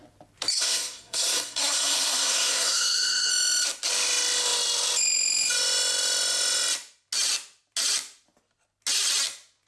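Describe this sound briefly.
Electric power tool motor running in several long runs, its pitch sliding up and down.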